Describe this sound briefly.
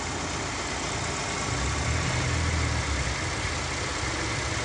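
2007 Suzuki Grand Vitara's 2.0-litre four-cylinder petrol engine idling steadily with the bonnet open, running smoothly as an engine tested good.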